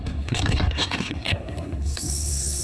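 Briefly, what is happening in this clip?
Handling noises from working on an opened AV receiver: scattered clicks, knocks and scraping.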